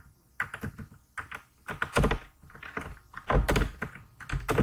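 Typing on a computer keyboard: an irregular run of keystrokes with a few louder key clacks in the second half.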